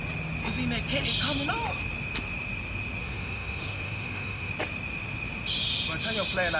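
Crickets trilling steadily, two high-pitched tones held throughout. Faint talking comes twice, and a single sharp click falls about five seconds in.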